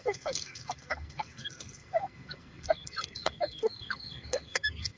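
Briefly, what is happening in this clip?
Soft, low calls of grey francolins: many short, quick notes scattered irregularly.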